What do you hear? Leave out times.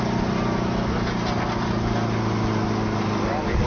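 Vehicle engine running at a steady low drone with road noise, and voices murmuring in the background.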